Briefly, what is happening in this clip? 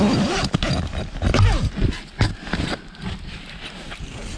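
Handling noise from a camera being gripped and set down close to its microphone.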